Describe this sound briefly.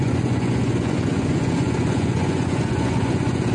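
Large band sawmill running and cutting a log lengthwise into a slab as the carriage carries it past the blade.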